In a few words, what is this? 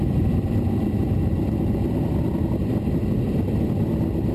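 sprint car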